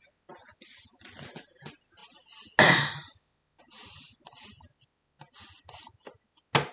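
Scattered light clicks from working a computer, with a brief breathy sound of the voice about two and a half seconds in and a sharper, louder click near the end.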